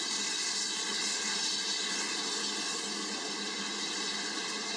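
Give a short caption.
A loud, steady hiss that does not change, with no clicks or rhythm in it.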